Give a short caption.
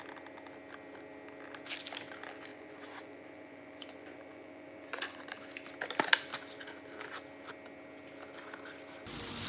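Soft handling of a cardboard gift box, with a few light taps and clicks over a faint steady hum.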